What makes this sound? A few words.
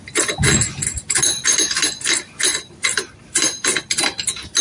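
metal tool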